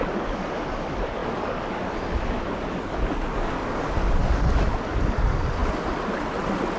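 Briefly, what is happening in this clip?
River current rushing steadily over a shallow rocky bed.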